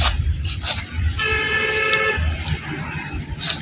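A vehicle horn honks once, one steady note held for about a second, over a low rumble.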